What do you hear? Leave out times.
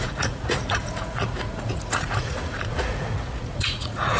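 Close-up eating sounds of a person chewing cold wide liangpi noodles.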